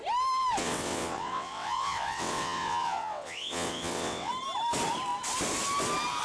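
Fireworks going off: many overlapping whistles that rise and fall in pitch, over a string of sudden bangs from bursting shells.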